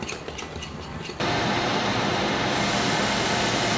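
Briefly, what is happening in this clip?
A spoon stirring pancake batter in a glass bowl, scraping and clinking against the glass.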